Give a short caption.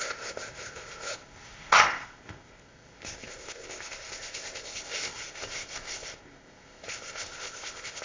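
Paintbrush scrubbing back and forth over sketchbook paper in quick, scratchy strokes, working wet colour into scribbled marks.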